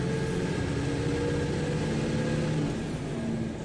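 Road vehicle's engine running while driving along, with a steady drone and road noise. The engine note climbs slightly over the first three seconds, then drops lower near the end.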